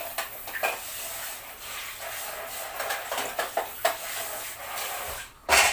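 A pot of yogurt soup bubbling as it comes to the boil, with irregular small pops over a steady hiss. A short loud knock comes near the end.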